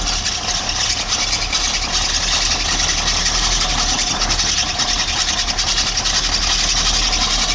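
Diesel engine of a Tata tipper truck idling steadily, with a fast, even pulsing clatter.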